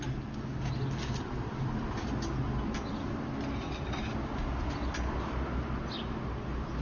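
Steady low rumble and hum of outdoor background noise, with scattered light clicks and taps of things being handled on a table.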